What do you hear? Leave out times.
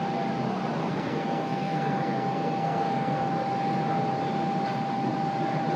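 Steady roar of a glassblowing studio's gas-fired furnace and its blowers.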